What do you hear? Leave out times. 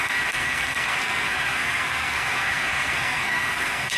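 Steady room hiss with a faint constant high whine.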